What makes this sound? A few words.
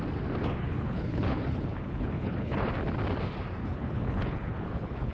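wind noise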